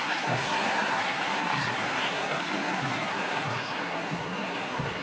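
Fire engine rolling slowly past close by, its diesel engine running under a steady rumble with tyre and road noise, easing off slightly near the end as it moves away.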